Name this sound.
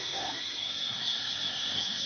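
insects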